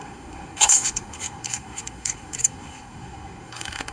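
Small clicks of a Jinhao X750 fountain pen being handled and put back together after filling: one sharp click about a second in, then a run of faint ticks as the barrel is worked back onto the section.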